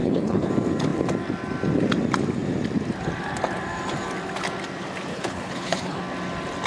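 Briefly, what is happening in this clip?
Wind buffeting the microphone over open water.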